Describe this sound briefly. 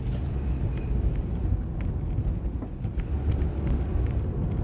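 Low rumble of a moving car, road and engine noise, with scattered clicks and knocks.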